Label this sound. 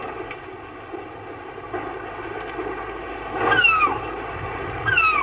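gull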